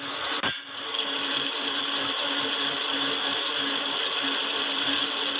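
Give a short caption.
Metal lathe turning a steel part, the cutting tool scraping the metal with a steady hiss and a few held tones.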